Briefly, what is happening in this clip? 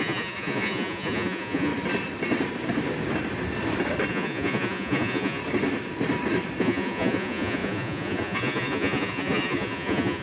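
Freight train's tank cars rolling past, their steel wheels clattering steadily over the rail joints, with a thin high wheel squeal coming and going.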